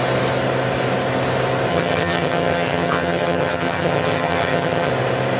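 Steady low electrical hum with a string of overtones, from mains-powered bench equipment.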